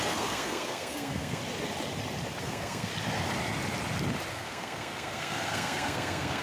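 Small sea waves washing in over shell-strewn sand at the water's edge, swelling a little near the start and again about six seconds in.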